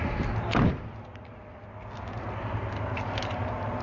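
Rear door of a 2016 Chevrolet Silverado 1500 crew cab shutting once, a single solid thud about half a second in, followed by low steady background noise.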